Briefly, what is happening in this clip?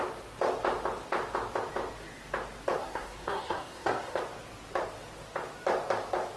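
Chalk tapping and scraping on a blackboard as Japanese characters are written by hand: quick, irregular strokes.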